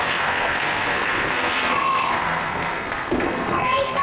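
Crowd in a large arena hall: many voices talking and calling out over one another, with some scattered clapping early on.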